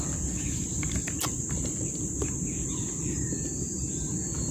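Steady high-pitched drone of insects, over a low background rumble, with a single sharp click about one and a half seconds in.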